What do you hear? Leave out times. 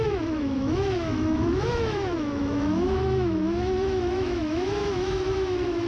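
7-inch FPV quadcopter's motors and propellers whining, the pitch rising and falling constantly with the throttle.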